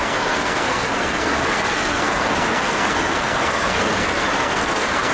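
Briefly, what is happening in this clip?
Steady heavy rainfall.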